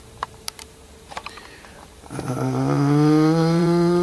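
A man's long hum held for about two seconds, its pitch slowly rising, preceded by a few faint clicks from handling.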